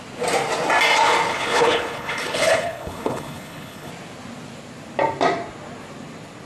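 Metal cookware clattering: a run of ringing clanks lasting about two seconds, then two sharp knocks a few seconds later.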